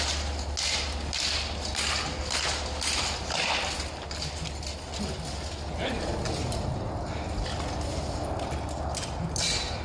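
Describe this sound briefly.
Armoured longsword sparring.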